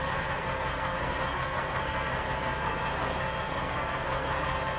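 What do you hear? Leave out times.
1999 Kenworth W900L's diesel engine idling steadily, with an even low throb and a constant tone over it.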